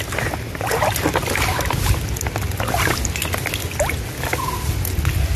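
Shallow stream water sloshing and lightly splashing as hands work a fishing net through it, with many small scattered splashes and clicks over a low rumble.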